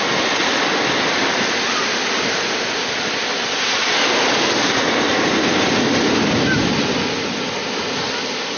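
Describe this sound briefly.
Ocean surf breaking and washing up a sandy beach, the rush of water swelling and fading several times.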